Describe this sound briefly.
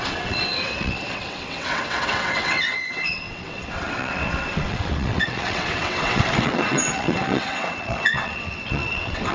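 Grain hopper wagons of a freight train rolling past at close range.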